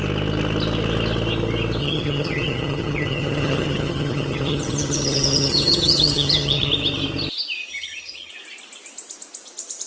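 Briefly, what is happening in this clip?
An engine running, its pitch rising and falling in long swells, with birds chirping throughout.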